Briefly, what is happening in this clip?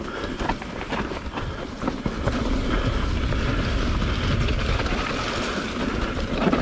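Mountain bike ridden fast downhill on a dirt and rock trail: a steady rumble of tyres over the ground with continual rattling and knocks from the bike.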